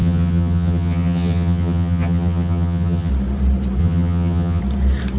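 A steady low hum with a slight pulse, and a couple of faint clicks from metal knitting needles being worked.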